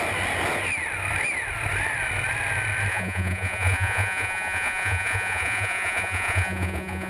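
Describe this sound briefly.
A 1450 hp supercharged alcohol drag-boat engine, heard from the cockpit. It idles with a high steady whine, which the owner puts down to the gear drive or blower.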